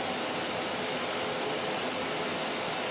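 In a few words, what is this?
shop vacuum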